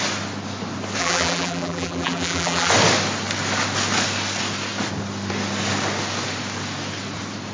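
Plastic sheeting rustling in several swells as it is pulled back and unwrapped from a body on a mortuary table, the loudest rustle about three seconds in, over a steady low hum.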